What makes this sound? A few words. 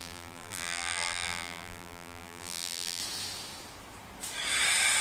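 breathing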